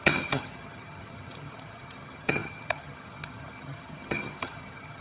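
Silicone spatula stirring thick glutinous rice flour paste, cooked to a porridge-like thickness for kimchi sauce, in a small saucepan. The spatula knocks against the pot in three pairs of short knocks, about two seconds apart.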